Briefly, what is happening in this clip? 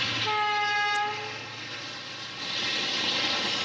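WDG-4 diesel-electric locomotive, with its 16-cylinder EMD 710 two-stroke engine, approaching with its engine note building steadily.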